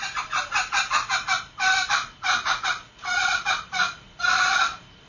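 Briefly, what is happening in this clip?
Male green junglefowl calling.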